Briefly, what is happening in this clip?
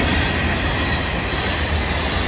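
Freight train cars rolling steadily past at a grade crossing: a continuous heavy rumble and clatter of steel wheels on rail.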